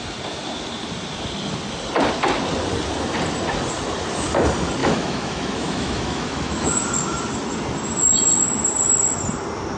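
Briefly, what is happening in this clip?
Hankai Tramway car 501, an old tram with nose-suspended traction motors on resistance control, running past on street track.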